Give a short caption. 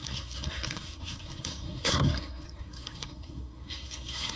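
Small plastic and metal clicks and rattles as an in-tank fuel pump assembly is taken apart with needle-nose pliers and by hand.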